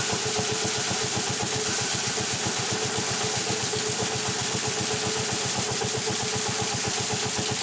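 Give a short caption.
A motor-driven wire-loop drum paddy thresher running at a steady speed. Bundles of rice stalks are held against the spinning drum as the grain is stripped off, giving a constant mechanical whir with a dense, rapid rattle.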